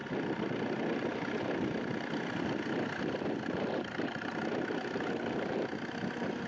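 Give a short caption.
1939 Allis-Chalmers Model U tractor's four-cylinder engine running steadily under load as it pulls a trailed plough.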